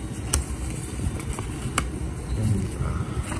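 Hands handling paper cards and stickers: light paper rustling with two sharp taps or clicks, about half a second in and again about a second and a half later.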